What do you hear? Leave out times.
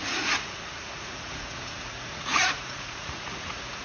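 Coloured pencils and a pencil case being handled.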